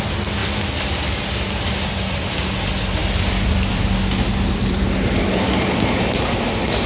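Double-decker bus running along a city road, heard from its upper deck: a steady low engine drone with a hum, with road rumble. It gets louder about halfway through.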